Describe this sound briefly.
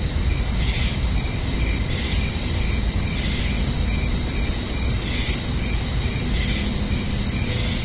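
Crickets chirping in a nature ambience recording: a steady high-pitched trill with evenly repeating chirps over a low, constant background hum.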